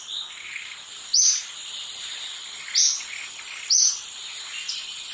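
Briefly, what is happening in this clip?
Forest ambience.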